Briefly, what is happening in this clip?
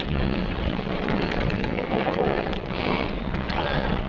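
Mountain bike riding down a rough, rocky trail: a steady rumble of tyres over rock.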